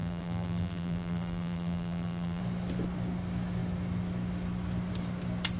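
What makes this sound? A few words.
spark plug wire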